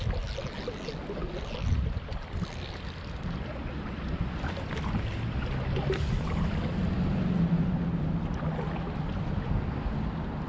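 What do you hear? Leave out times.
Wind buffeting the microphone over the steady rush of river water around a wading angler.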